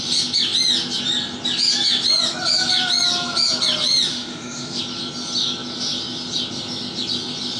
Soundscapes > Urban
Pajaros al amanecer en Asuncion - Paraguay
Ambient sound. Birds singing at sunrise in an undetermined place. A variety of birds can be heard. On the background there is some electrical sound.